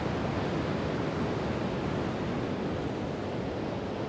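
Steady rushing wash of sea surf breaking on a sandy beach.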